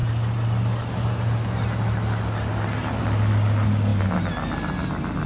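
A motor vehicle's engine running with a steady low hum, which drops away about four seconds in.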